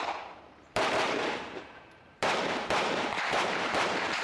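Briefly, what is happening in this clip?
Strings of pistol shots fired in quick succession during a competition stage run, in bursts with short pauses between them, each burst trailing off in echo.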